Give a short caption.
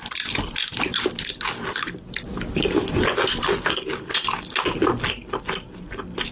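Close-miked, wet chewing and lip-smacking of a sauce-coated meat dish, with many short sticky clicks and smacks coming at an uneven pace.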